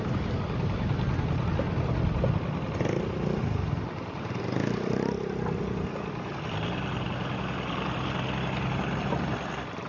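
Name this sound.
engine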